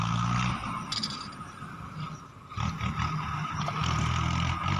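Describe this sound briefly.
A low engine hum.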